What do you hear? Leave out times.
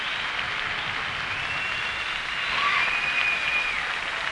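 Concert audience applauding on a 1938 live recording, with high rising-and-falling whistles breaking through the clapping again and again.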